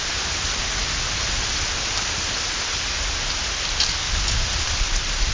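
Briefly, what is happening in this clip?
Steady hiss of wind in the trees.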